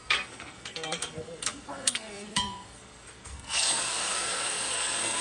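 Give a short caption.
A series of light knocks and taps as the steel support plate is handled and traced against the truck frame.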